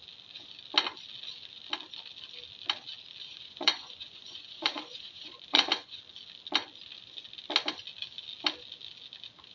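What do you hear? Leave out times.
Shallots frying in shallow hot oil in a pan: a steady high sizzle with irregular sharp pops and crackles of spitting oil.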